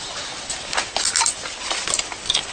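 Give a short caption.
Scattered sharp metallic clicks and taps from a brass carbide bicycle lamp being handled.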